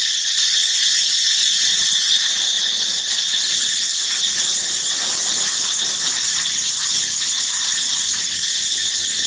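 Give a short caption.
Steady, unbroken high-pitched chorus of insects trilling together.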